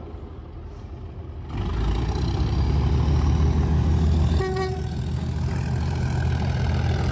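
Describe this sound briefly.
English Electric V12 diesel engine of a Class 37 locomotive passing close by.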